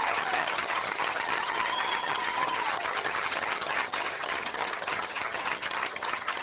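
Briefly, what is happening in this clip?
A crowd of people applauding.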